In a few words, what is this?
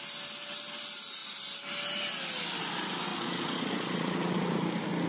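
power tool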